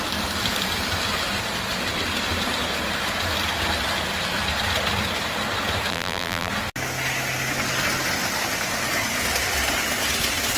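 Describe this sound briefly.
HO-scale DC model trains running on the layout: a steady whir of small electric motors and the noise of wheels rolling over the rails, with light ticks.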